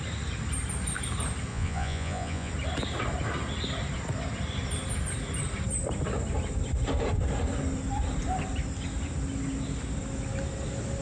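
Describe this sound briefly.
Dusk ambience of insects and birds calling over a steady low rumble.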